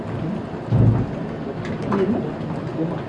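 Steady hiss of hall room tone picked up through the microphones, with a soft low thump about a second in and a few faint, brief vocal sounds near the middle.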